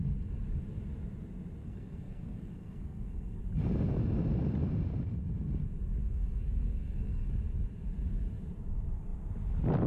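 Wind buffeting the onboard microphone of a descending balloon payload: a steady low rumble that swells louder about three and a half seconds in and again near the end.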